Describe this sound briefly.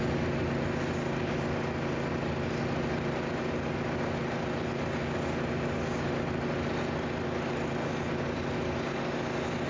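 Small combustion engine running steadily at a constant speed, an even drone with no change in pitch.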